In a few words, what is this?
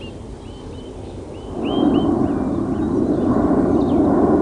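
jet airliner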